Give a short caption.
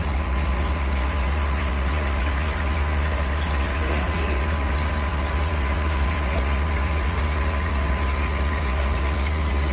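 Aquarium filter return splashing and trickling into the tank's water, with a steady low hum from the filter pump.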